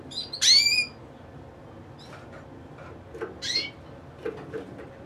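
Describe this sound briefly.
Gloster canary calling in short chirps.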